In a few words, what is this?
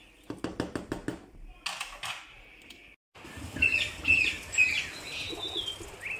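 bird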